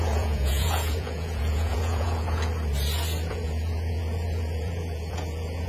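Timber harvester's engine running steadily while its head feeds a felled stem, with two short hissing bursts about a half and two and a half seconds in.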